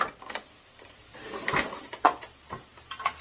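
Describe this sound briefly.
Clear plastic blister packaging rustling and crinkling as it is handled.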